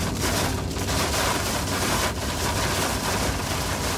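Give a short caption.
Heavy rain falling on a moving car's roof and windshield over steady tyre and road noise on wet pavement: an even noise with a constant low rumble.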